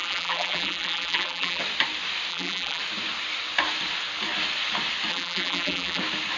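Diced pork belly sizzling steadily in lard in a nonstick frying pan as it is stir-fried with wooden chopsticks and seared until it firms up, with a few sharp clicks of the chopsticks against the pan.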